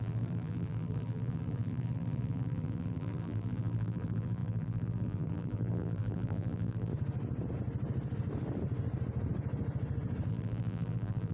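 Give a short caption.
Motorcycle engine running steadily while riding along, with a constant rush of road and wind noise.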